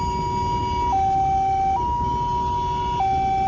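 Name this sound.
siren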